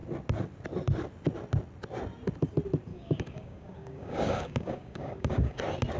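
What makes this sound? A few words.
tablet tapping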